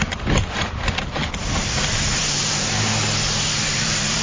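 A few quick scrubbing strokes of a water-fed brush, then about one and a half seconds in a pressure-washer lance starts spraying onto a concrete path: a steady hiss of spray over the machine's steady low hum.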